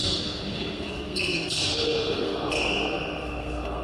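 Basketball practice in a large sports hall: four sharp sounds within about three seconds, each echoing briefly through the hall, the loudest a little under two seconds in.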